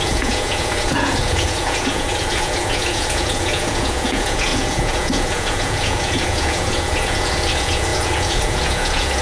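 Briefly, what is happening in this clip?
Hot cooking oil sizzling in a frying pan with a steady hiss and fine crackling.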